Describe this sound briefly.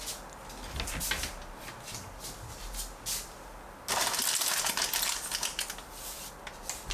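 A kitchen wall cabinet's lift-up door is worked while things on its shelf are handled, giving many small clicks and rattles and a few louder rustles.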